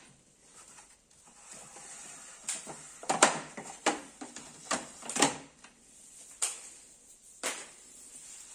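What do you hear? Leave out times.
Hard plastic clicks and knocks of a Jura Impressa A5 coffee machine's drip tray and grounds container being handled. They come in scattered clusters.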